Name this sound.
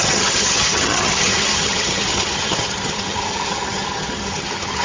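sizzling stock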